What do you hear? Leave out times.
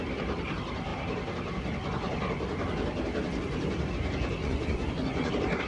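Peppercorn A2 class Pacific steam locomotive No. 60532 Blue Peter hauling a long train toward the listener: steam exhaust and the running of the train on the rails, loud and continuous.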